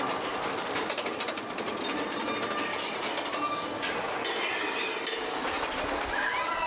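Roller coaster mine-train car climbing a lift hill, its wheels and lift mechanism giving a rapid steady clicking over a running rumble. Near the end, as the train crests and picks up speed, riders start yelling and wind begins buffeting the microphone.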